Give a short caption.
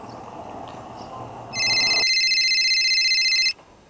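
Telephone ringing.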